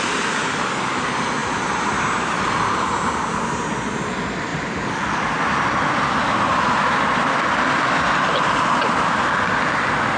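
Steady rushing noise of distant jet aircraft engines, growing a little louder in the second half.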